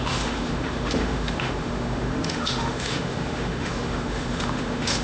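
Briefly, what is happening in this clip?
Two people eating fried samosas: biting and chewing, with irregular crunches of the crisp pastry throughout. A steady low hum lies underneath.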